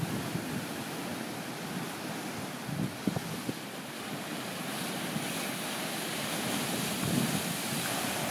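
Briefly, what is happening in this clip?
Lake Superior waves breaking and washing over a rocky shoreline, a steady surf hiss that swells a few times, with gusts of wind buffeting the microphone.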